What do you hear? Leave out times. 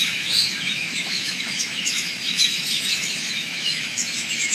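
Many birds chirping, a dense overlapping chatter of short high calls that never lets up.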